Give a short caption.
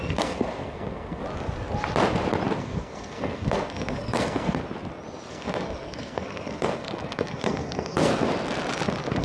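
New Year's Eve fireworks and firecrackers going off all around.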